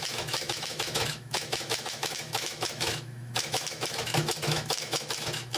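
1960 Smith-Corona Electra 12 semi-electric portable typewriter being typed on: quick runs of sharp keystroke clacks from the electrically driven typebars, broken by two short pauses, over the low steady hum of its running motor.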